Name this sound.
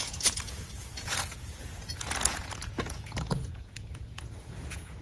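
handling noise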